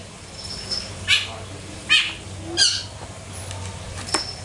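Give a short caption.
A rooster pecking and scratching right by the microphone.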